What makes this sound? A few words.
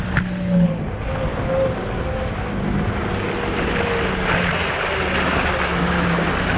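dog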